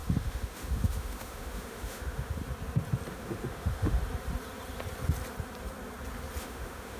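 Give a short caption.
Honeybees buzzing around an opened wooden hive while the hive boxes are prised apart and handled.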